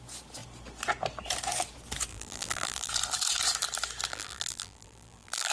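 Foil trading-card booster pack and cards being handled, with scattered crinkling and rustling. A loud, dense rip near the end as the foil wrapper is torn open.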